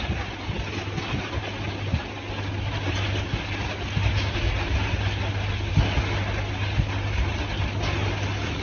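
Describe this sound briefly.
Steady low hum of background noise.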